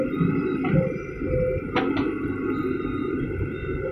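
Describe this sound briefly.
Diesel engines of a JCB 3DX backhoe loader and a Mahindra tractor running steadily.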